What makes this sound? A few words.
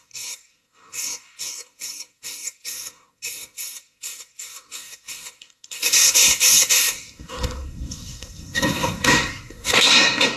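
scraping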